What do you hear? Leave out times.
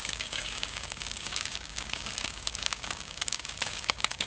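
Wood and charcoal fire crackling under a spit-roasted whole pig, with many irregular sharp pops over a steady hiss.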